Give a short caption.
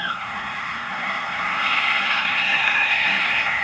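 Waterslager canary singing.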